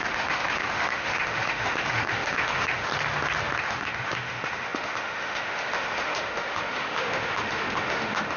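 Audience applauding: dense clapping at first that thins to scattered claps later on.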